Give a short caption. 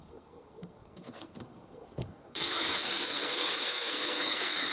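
A few light metal clicks as a hex coupling nut is set in a steel bench vise.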